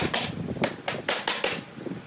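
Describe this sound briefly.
Wood-on-wood knocking.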